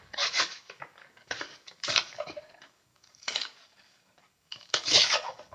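A Pokémon card triple blister pack being torn open by hand: about six short tearing and crinkling bursts of plastic and card with pauses between, the longest near the end.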